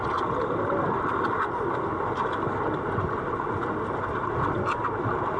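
Pool water heard through a camera's microphone held underwater: a steady, muffled rushing and churning noise with a few small clicks and crackles.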